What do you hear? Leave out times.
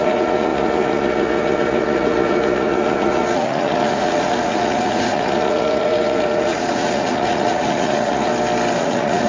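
Kmart bench grinder running, a steady motor hum with several pitched tones, as a rusty bayonet handle is held against the spinning wheel.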